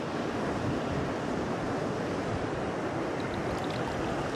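River water rushing steadily over stones, one even rush without a break, with some wind on the microphone.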